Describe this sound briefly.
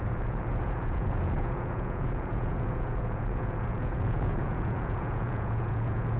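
Ferrari 360 Spyder's V8 heard from inside the cabin in a tunnel.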